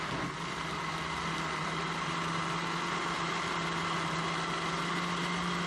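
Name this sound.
blender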